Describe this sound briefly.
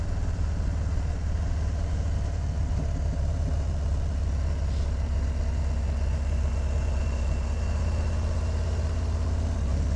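Harley-Davidson Low Rider S's V-twin engine running steadily, a constant deep rumble.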